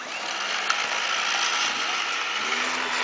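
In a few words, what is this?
model airplane motor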